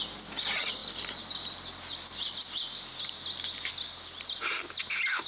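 A small songbird singing a fast, continuous series of short high chirps over a steady outdoor hiss, with a few crisp crunches of bitten watermelon near the end.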